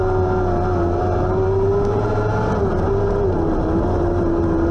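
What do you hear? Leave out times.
Restrictor-class winged micro sprint car's engine heard from inside the car while racing on a dirt track.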